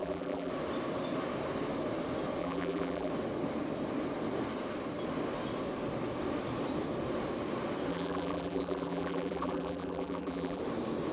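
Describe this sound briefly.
Soviet Ezh3 metro train running between stations: a steady, loud rumble of wheels and running gear with a humming drone that slowly drops in pitch.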